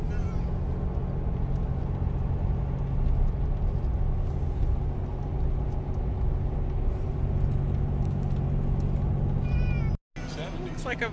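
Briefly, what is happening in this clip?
Steady drone of engine and road noise inside a moving vehicle, with a constant low hum.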